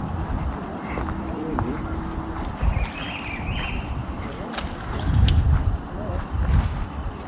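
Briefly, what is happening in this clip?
Insects trilling in one steady, high, unbroken drone.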